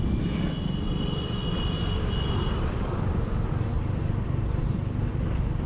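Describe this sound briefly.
Steady engine and road noise of a car driving in traffic.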